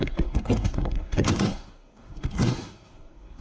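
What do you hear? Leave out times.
Irregular runs of sharp clicks and knocks.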